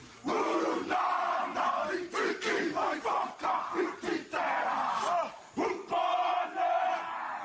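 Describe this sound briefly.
A group of Māori men performing a haka, shouting the chanted lines together in a sharp, rhythmic beat.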